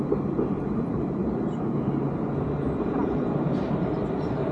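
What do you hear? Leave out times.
Tram passing over the road bridge.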